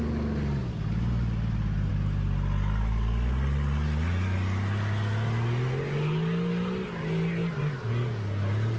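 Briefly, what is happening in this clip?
Four-wheel drive's engine revving under load while climbing a rock ledge.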